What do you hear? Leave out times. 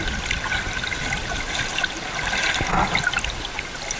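Muffled underwater water noise.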